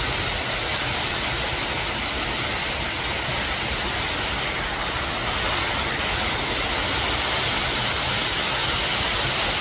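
A mountain stream rushing and splashing down a narrow granite gorge, running high after monsoon rains: a steady hiss of water. The hiss grows a little brighter after about six and a half seconds, as a small waterfall comes into view.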